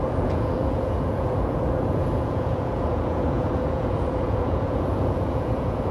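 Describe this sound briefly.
Steady city background hum of distant traffic, even in level, with a constant mid-pitched drone running through it.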